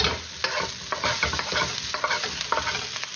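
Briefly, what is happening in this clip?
Rice sizzling in a hot carbon steel wok as a wooden spatula scrapes and breaks it up, with frequent quick clicks and scrapes of wood on steel.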